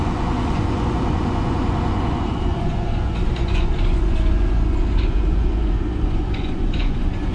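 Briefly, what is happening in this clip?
Inside a MAN NG articulated diesel bus on the move: steady engine and road noise, with scattered rattles and clicks from the body and fittings.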